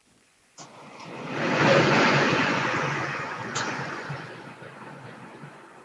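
A rush of noise with no pitch, heard over a video-call microphone. It begins with a faint click about half a second in, swells over the next second and then fades slowly over about three seconds.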